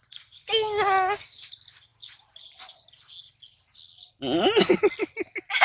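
A young animal's high, wavering squeal about half a second in, then near the end a child's bubbling laughter in quick pulses.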